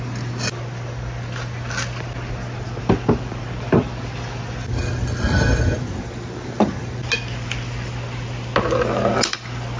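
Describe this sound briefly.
Marbles clicking and clattering as they roll and drop through a handmade wooden marble run.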